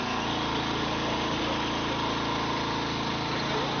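Motor-driven corn mill running steadily as corn kernels are fed into its hopper and ground into masa.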